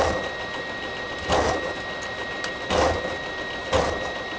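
Vertical milling machine spindle running with a steady whine while the end mill cuts flats on a bolt head. A louder cutting noise swells at uneven gaps of about one to one and a half seconds.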